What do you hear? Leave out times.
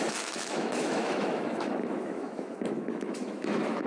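Fireworks going off in quick succession: a dense run of pops and crackles from launched comets and bursting shells.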